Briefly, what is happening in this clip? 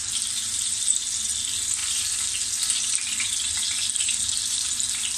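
A block of tofu frying in hot oil in a frying pan: a steady sizzle with small crackles and pops throughout.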